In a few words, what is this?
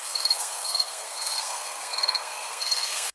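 insect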